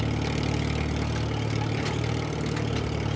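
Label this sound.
engine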